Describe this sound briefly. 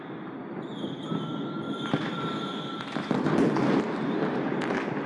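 Mass New Year fireworks going off all over a city: a constant crackle and rumble of bursts with sharp bangs scattered throughout. Whistles rise over it several times.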